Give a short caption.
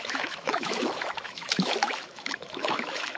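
Kayak being paddled.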